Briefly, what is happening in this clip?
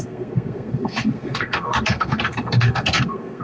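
Keystrokes on a computer keyboard: a few scattered clicks.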